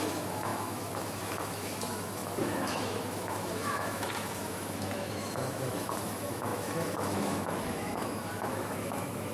Poznan, Batorego housing estate, Tesco supermarket - cooler repair
two repair man working on a broken cooler. hiss coming out of cut pipes. tools clanks. shoppers, cash registers.